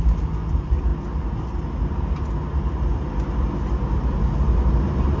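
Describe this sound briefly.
Boeing 737-900ER's CFM56-7B engines heard from inside the cabin during the landing rollout.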